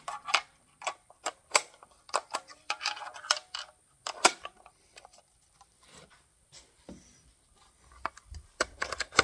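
.308 Winchester cartridges being thumbed one at a time into a PTR 91 rifle magazine: a run of sharp clicks and metallic taps. Near the end a quick cluster of clicks comes as the magazine is brought to the rifle.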